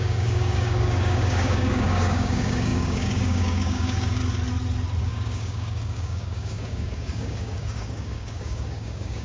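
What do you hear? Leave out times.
Freight cars of a mixed freight train rolling past: a steady, loud low rumble of steel wheels on the rails.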